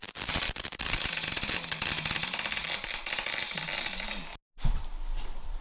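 MIG welder arc crackling steadily as a bead is laid, stopping abruptly about four seconds in.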